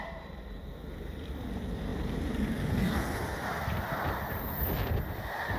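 Britannia class steam locomotive 70000 passing at speed. Its whistle sounds for the first moment and cuts off. Then the loud rush of the locomotive and the clatter of its coaches going by build up, loudest about two and a half seconds in.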